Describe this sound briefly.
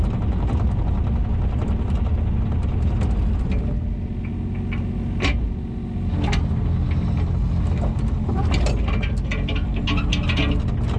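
Takeuchi TB125 mini excavator's diesel engine running under hydraulic load while digging.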